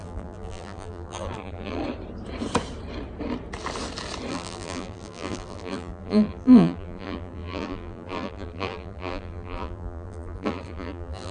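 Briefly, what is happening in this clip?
A plastic bag crinkling as hands squeeze and knead the compressed starch chunks inside, which crunch and crackle.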